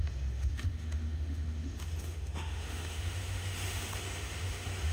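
A cleaver tapping at a green coconut, then coconut water poured from the opened coconut splashing into a metal cooking pot near the end, the loudest sound. A steady low rumble lies underneath throughout.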